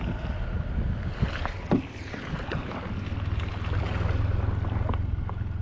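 Wind buffeting the microphone in a steady low rumble, over the wash of surf on a beach, with a few light knocks, the sharpest about one and a half seconds in.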